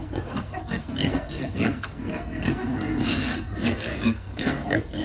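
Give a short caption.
A group of two-month-old pigs grunting and jostling as they feed together at a trough, with irregular snuffling and chomping.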